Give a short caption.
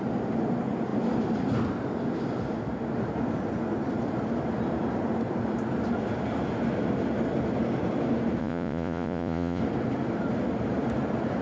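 Vintage R1/R9 subway car running at speed through a tunnel, heard from inside the car.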